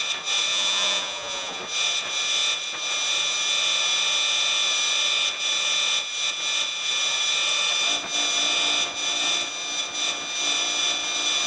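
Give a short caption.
Belt grinder running steadily while micarta knife scales are pressed against the moving belt, sanding their edges.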